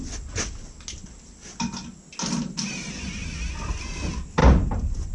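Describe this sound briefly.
Wooden shelf parts knocking and scraping as they are slid and stacked onto a trailer's plywood floor.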